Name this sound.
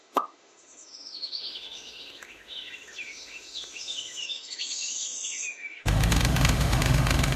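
engine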